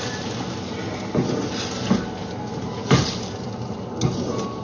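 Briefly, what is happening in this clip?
Tomato sauce simmering in a wide non-stick pan with a steady bubbling sizzle.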